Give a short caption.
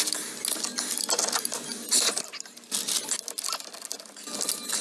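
Irregular metallic clinks, clicks and scrapes of a pipe wrench and metal tools handled against steel pipe fittings, as a leaking hot-water joint is worked on to tighten it.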